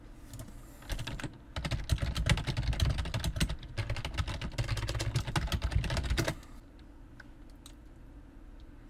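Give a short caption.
Typing on a computer keyboard.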